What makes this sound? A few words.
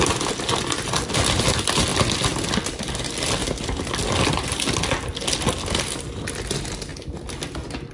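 plastic bag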